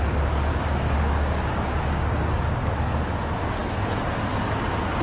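Road traffic, cars and pickup trucks, driving over the railroad crossing: a steady rumble of engines and tyres.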